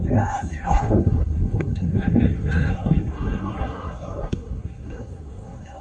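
Several people shouting and calling out across a soccer field, with two loud calls about half a second in and then overlapping voices, over a low rumble of wind on the microphone. The shouting dies down near the end.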